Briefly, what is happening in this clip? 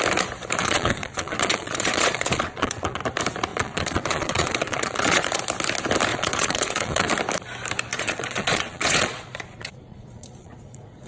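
Plastic candy bag crinkling and crackling as hands dig into it and pull out marshmallow cones.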